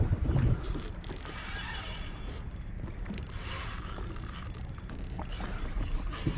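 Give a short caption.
Wind rumbling on the microphone.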